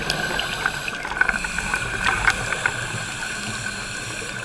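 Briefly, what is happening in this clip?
Underwater sound picked up by a diver's camera in its housing.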